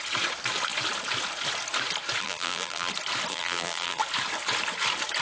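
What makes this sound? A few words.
pouring water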